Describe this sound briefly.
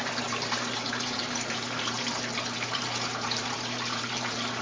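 Water splashing and trickling steadily down a small plaster model waterfall, with a steady low hum underneath.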